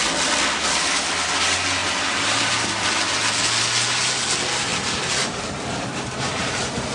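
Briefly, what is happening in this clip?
Cock brand 45 cm ground chakkar (ground spinner firework) burning as it spins on the ground: a loud, steady hiss of spraying sparks, with a low hum underneath that rises in pitch as the spin speeds up.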